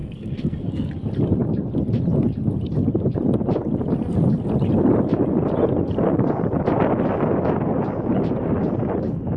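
Wind buffeting the microphone on open water, with water lapping and small splashes and drips as a wet monofilament gill net is hauled hand over hand out of the lake.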